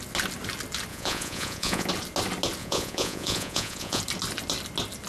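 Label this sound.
bowl mixing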